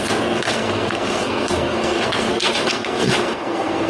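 A piglet's small hooves clicking and tapping on a hardwood floor as she walks and noses about, with a brief low grunt-like sound about three seconds in.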